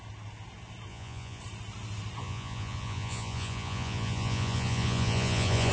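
An EMD WDP4D diesel-electric locomotive's 16-cylinder two-stroke engine drones as the train approaches, a steady low tone growing louder throughout. Near the end, the rush of wheels on rails builds as the locomotive draws level.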